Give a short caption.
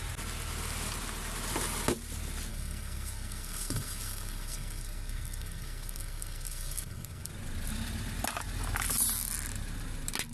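A car tyre rolling slowly over small brittle objects and crushing them, with clusters of crackling and snapping over the car's steady low engine running.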